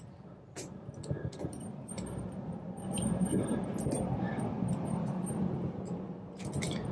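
Light metallic clicks and soft scraping from the buttons of a 10-button push-button combination padlock, pressed all the way down and pushed back up one after another to feel which ones resist. This is the lock being decoded by feel.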